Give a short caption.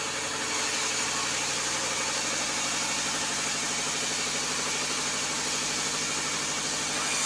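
Vertical bandsaw mill running with a steady mechanical hum.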